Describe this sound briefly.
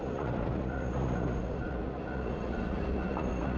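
Japanese level-crossing warning bell ringing in a steady, even pulse while a Hankai Tramway tram passes.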